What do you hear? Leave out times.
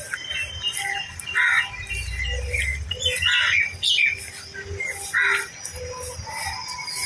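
Crows cawing repeatedly.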